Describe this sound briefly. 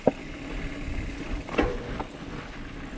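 Mountain bike rolling over a dirt trail: a steady rolling rush with scattered clacks and knocks from the bike.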